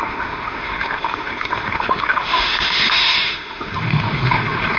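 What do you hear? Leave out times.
A diver breathing underwater through a scuba regulator.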